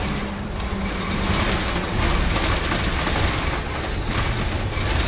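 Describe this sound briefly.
Steady heavy rumble of a 2018 New Flyer XDE40 diesel-electric hybrid city bus under way, with its Cummins B6.7 diesel and BAE HybriDrive electric drive, heard from on board.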